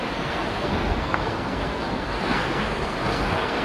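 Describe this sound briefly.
Sea waves surging and washing over shoreline rocks, a steady rushing wash that swells and eases, with wind buffeting the microphone.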